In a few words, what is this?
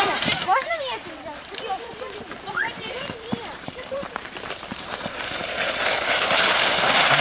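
sled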